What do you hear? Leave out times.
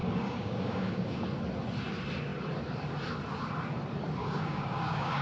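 Boeing 737-800's CFM56-7B turbofan engines running as the airliner slows on the runway after landing.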